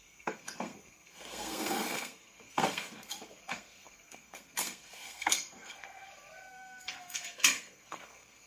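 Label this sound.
rooster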